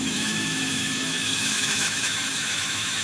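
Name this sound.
chainsaw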